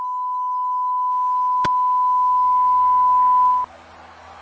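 Steady 1 kHz reference test tone, the beep that goes with colour bars. It grows louder, then cuts off suddenly about three and a half seconds in, with a single click about halfway through. After it come a low hum and faint background noise.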